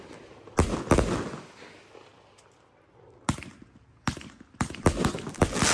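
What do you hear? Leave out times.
A finale of 200-gram consumer firework cakes fused together, firing rapid sharp reports one after another.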